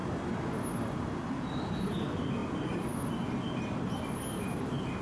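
JR East E001 Shikishima train approaching, a steady low rumble of the running train. From about two seconds in, a run of short high tones steps up and down over it.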